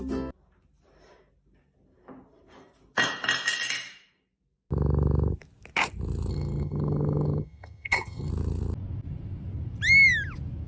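A pet animal growling in two low stretches of about half a second and a second, with other short noises around them and a brief high call that rises and falls near the end.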